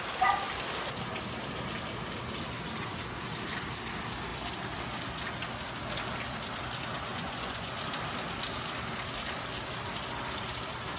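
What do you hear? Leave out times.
Steady rain falling on garden foliage and paving, with many separate drop ticks.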